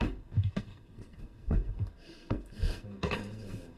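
Tableware clattering on a table: about six sharp knocks and clinks of dishes and utensils, with some rustling between them.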